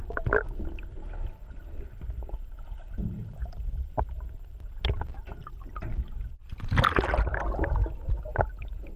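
Sea water sloshing and gurgling over a steady low rumble, with scattered splashes and a louder rush of water about seven seconds in.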